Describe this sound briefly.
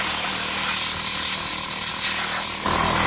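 Water hissing from a garden hose spray nozzle onto the cement footing and stones.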